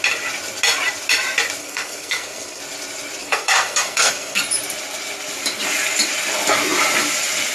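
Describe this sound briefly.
Metal spatula scraping and knocking against an aluminium pressure cooker.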